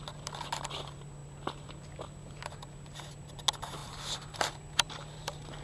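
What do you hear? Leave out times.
Footsteps crunching on loose gravel with hand-held camera handling noise.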